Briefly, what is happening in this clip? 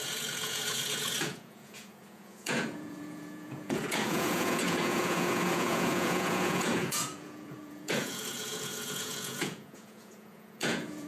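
Minipack FM76scA shrink-wrapping machine working in repeated cycles.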